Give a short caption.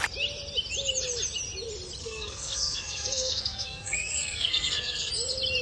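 Many small birds chirping and twittering.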